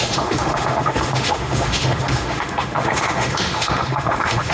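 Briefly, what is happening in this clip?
A large pot of pumpkin soup boiling, bubbling and popping steadily.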